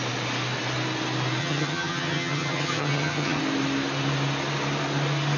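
Steady ground drone from a Boeing 777-200ER airliner at its stand, with a low hum that rises slowly in pitch.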